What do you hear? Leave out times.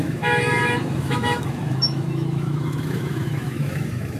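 Motorbike engine running steadily while riding through busy street traffic.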